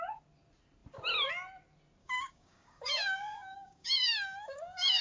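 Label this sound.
cat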